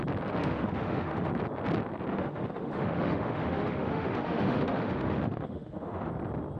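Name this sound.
wind noise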